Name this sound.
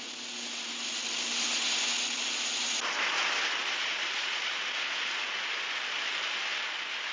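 roar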